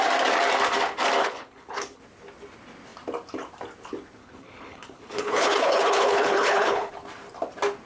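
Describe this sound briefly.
Bathtub water sloshing and splashing as a golden retriever puppy wades in it and a hand washes it. The water noise comes in loud bursts.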